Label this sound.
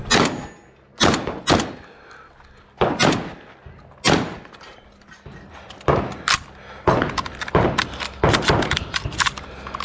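gunshot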